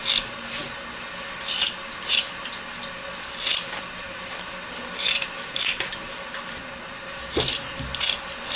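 Metal scissors cutting through a sheet of partly felted wool prefelt, in irregular short snips, some in quick pairs, with a sharp click of the blades about five and a half seconds in.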